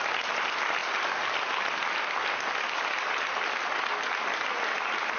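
Audience applauding: many people clapping together, breaking out as the speaker finishes and kept up steadily.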